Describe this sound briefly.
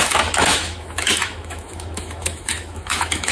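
Scissors snipping and clear plastic wrapping crinkling as it is cut and pulled off a plastic toy case: a quick, irregular run of clicks and crackles over a low steady hum.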